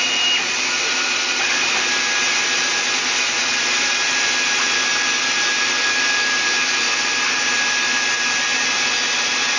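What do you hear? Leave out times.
Rotary-tool spindle of a home-made CNC router running at high speed while its bit cuts a sheet, a steady high whine.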